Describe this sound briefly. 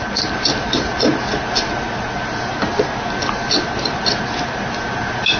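Light, sharp clicks and ticks of a precision screwdriver working the tiny screws out of a Samsung GT-S7560 phone's plastic rear frame.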